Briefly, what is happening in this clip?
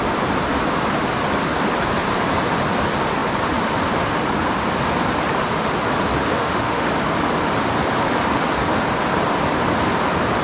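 A mountain trout creek running high and fast in flood: steady rushing of fast water.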